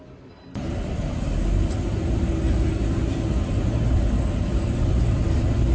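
Steady low rumble of a car driving, heard from inside a taxi's cabin, starting suddenly about half a second in.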